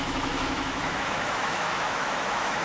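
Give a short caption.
Truck driving: steady engine and road noise.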